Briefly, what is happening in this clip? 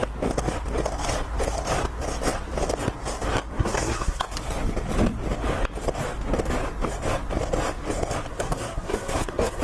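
Loud, dense crunching as mouthfuls of soft, powdery freezer-frost ice are bitten and chewed, a rapid crackle of many small bites with no pause.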